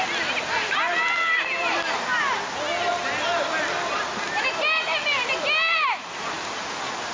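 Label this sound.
crowd shouting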